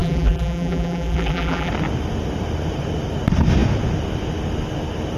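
Aerial fireworks shells bursting: the rumble of a burst dying away, then one sharp bang a little under three and a half seconds in, with a rolling echo after it.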